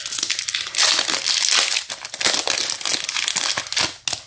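Plastic wrapper of a basketball card pack crinkling and tearing as it is peeled open by hand and the cards are slid out, in a run of irregular crackles, loudest about a second in.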